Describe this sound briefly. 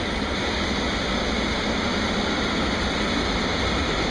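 Steady rolling rumble and hiss of a long freight train of bogie hopper wagons passing close by, with no single clanks standing out.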